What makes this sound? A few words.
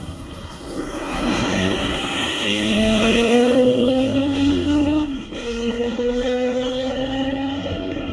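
motorcycle engine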